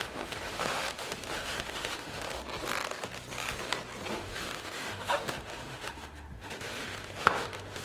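Hands squeezing and adjusting inflated latex balloons, the rubber rubbing against itself in an irregular run of scratchy crinkling sounds, with one sharp tap late on.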